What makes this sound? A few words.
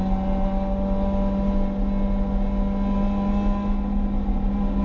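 car engine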